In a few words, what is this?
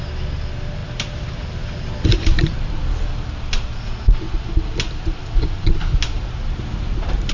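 ticking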